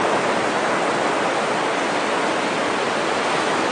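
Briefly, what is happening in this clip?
Surf washing up on a flat sandy beach: a steady rush of breaking waves that grows slightly louder a few times.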